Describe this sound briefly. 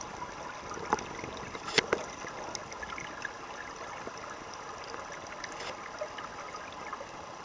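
Muffled underwater pool sound picked up by a submerged camera: a steady hiss with sharp clicks and crackles of bubbles and moving water.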